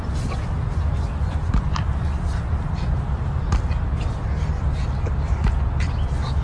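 Four sharp knocks, about one every two seconds, over a steady low rumble.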